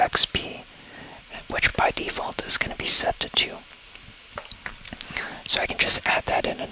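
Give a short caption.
Whispered speech.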